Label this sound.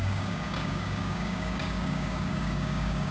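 machinery engine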